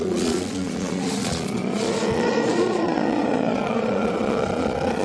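Big cats growling and snarling: a rough, continuous rumble with a few short moaning calls that rise and fall.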